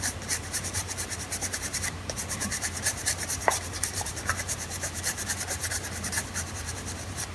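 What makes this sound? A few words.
brush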